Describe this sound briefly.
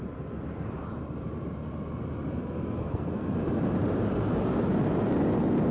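Adventure motorcycle riding at speed.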